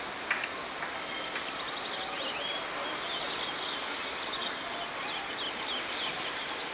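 Small birds chirping over a steady background hiss: a high whistled note for about the first second and a half, then runs of short chirps in the middle.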